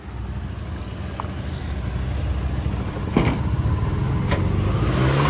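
A car's four-cylinder engine, that of a 1999 Acura CL, running with a low rumble that grows steadily louder, with two sharp clicks about three and four seconds in.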